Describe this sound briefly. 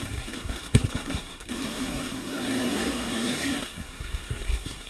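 KTM 300 EXC two-stroke engine revving hard and easing off again and again, its pitch rising and falling as the bike is ridden over a sandy motocross track. A few sharp thumps sound.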